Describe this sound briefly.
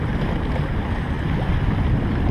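Steady wind noise on the microphone over a small open fishing boat, with water washing against the hull.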